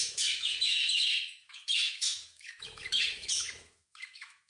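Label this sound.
budgerigar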